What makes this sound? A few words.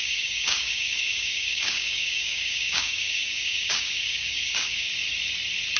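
cane cutter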